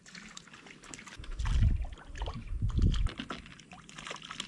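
Light trickling and splashing of water at the edge of a swamp pond, with small crackles and two muffled low thumps, about two and three seconds in.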